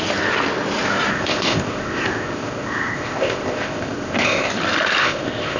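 Hands mixing dry flour in a stainless steel bowl with a soft rustle, and a few clinks of steel vessels. The loudest is a sharp clink a little past halfway as a small steel tumbler knocks the bowl before being tipped into it.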